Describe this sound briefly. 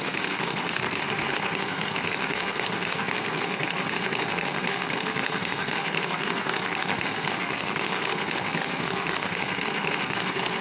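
Handmade miniature W32 engine of 47.5 cc running steadily at speed: a fast, even mechanical clatter.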